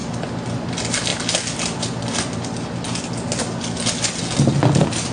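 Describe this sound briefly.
Plastic seal band being peeled off a Funko Paka Paka blind-box capsule ball: a steady run of small sharp plastic crackles and clicks.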